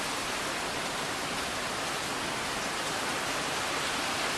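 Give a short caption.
Steady rain falling, a dense even hiss.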